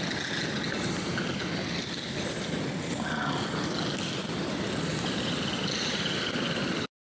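Steady hiss of a cave full of bats, with one short louder sound about three seconds in. It cuts off abruptly near the end.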